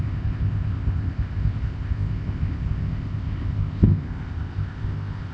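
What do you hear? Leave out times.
Steady low rumble of street traffic and idling vehicle engines.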